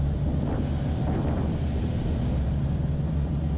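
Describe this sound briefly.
Chao Phraya express boat's engine running steadily underway, heard from aboard as a continuous low drone with a thin high whine above it that rises and falls slightly.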